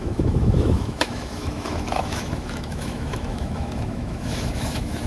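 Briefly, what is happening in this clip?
Styrofoam shipping box being worked open, foam rubbing and scraping under the hands and a blade.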